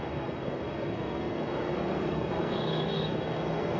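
Road traffic passing as a steady rush of noise that slowly grows louder, with a brief high beep about three seconds in.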